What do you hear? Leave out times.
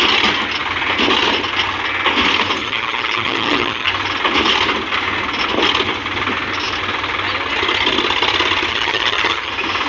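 Sonalika tractor's diesel engine running as its tipping trolley is raised to dump soil.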